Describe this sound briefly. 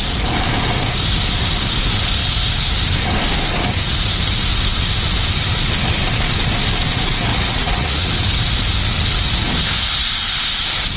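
Loud, steady wind rushing over the camera microphone in skydiving freefall.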